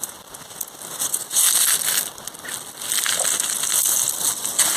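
Dry, withered watermelon vines and leaves rustling and crackling, with scattered sharp crinkly clicks and a louder burst of crinkling about one and a half seconds in.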